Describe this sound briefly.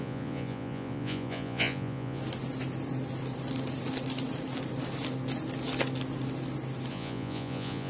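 Ribbon and bouquet wrapping paper rustling and crinkling in short irregular bursts as ribbon loops are added to a bow by hand, over a steady low hum.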